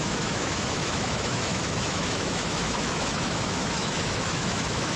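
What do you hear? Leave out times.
Mountain stream rushing over rocks and small falls, a steady, loud, unbroken rush of water.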